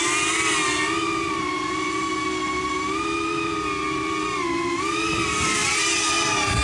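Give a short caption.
BetaFPV Pavo25 V2 cinewhoop in flight: its brushless motors and ducted 2.5-inch propellers give a steady whine that wavers slightly in pitch with throttle.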